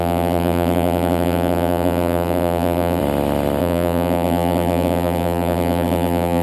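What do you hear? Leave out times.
Paramotor engine and propeller running steadily in flight.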